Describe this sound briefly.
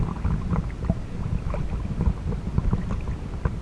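Small waves lapping and sloshing against a camera riding at the waterline.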